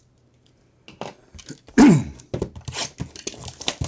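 A man clears his throat loudly about halfway through, then card packaging is handled, crinkling and tearing as a box of trading cards is opened.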